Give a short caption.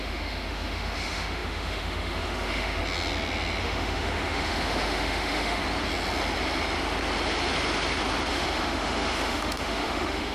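A DC-class diesel-electric locomotive hauling a passenger train past at a distance. It is mixed into a steady rushing noise of surf and wind.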